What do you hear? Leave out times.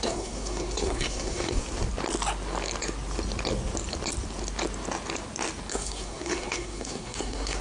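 Close-miked chewing of a mouthful of baked sushi roll: wet mouth clicks and smacks at irregular intervals.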